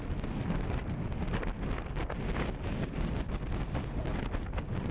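Wind buffeting the camera microphone: a steady low rumble with many small crackles.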